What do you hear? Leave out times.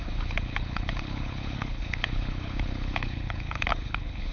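Off-road vehicle engines running steadily, with scattered clicks and clatter.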